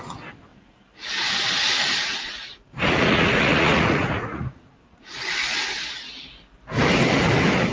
Sound effects > Human sounds and actions
Breathing - Male
I needed a sample of breathing, could not find one so had to make one myself.
human, man, Breathing